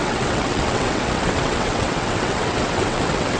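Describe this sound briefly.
Steady rush of a fast-flowing stream over rapids, an even wash of water noise.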